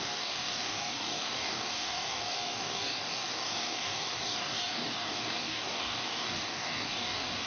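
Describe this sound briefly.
Large band sawmill running and sawing timber on its rail-mounted log carriage: a steady, loud noise from the saw and its machinery.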